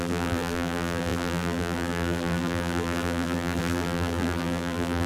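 Steady rush of wind and choppy sea water heard from a small boat, with wind buffeting the microphone and a faint low steady hum underneath.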